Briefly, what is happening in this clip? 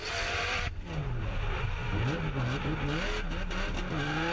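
Drift cars in a tandem run: engines revving up and down over and over as the drivers work the throttle through the slides, over the constant screech and hiss of spinning tyres.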